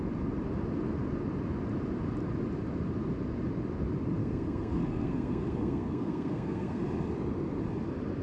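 Steady rushing noise of surf and wind on an open beach.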